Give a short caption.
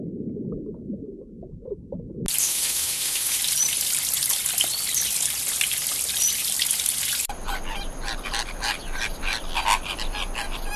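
A run of separate animal scenes.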